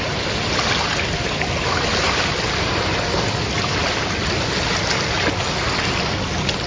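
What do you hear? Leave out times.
Steady wash of choppy river water against a gravel bank, with wind rumbling on the microphone.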